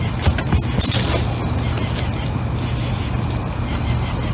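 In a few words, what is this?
crickets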